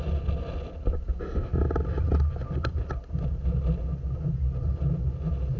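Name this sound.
wind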